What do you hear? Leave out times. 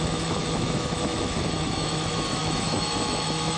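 Multirotor octocopter's electric motors and propellers whirring steadily, a pitched buzz that shifts up and down with throttle.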